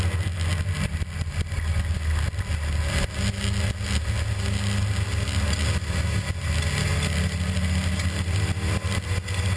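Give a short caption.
Rally car's engine running hard at high revs, heard from inside the cabin at speed.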